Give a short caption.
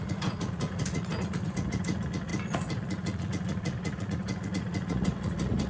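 Suzuki RGV 120 two-stroke single-cylinder engine idling steadily.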